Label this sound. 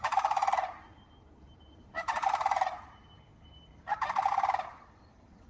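sandhill crane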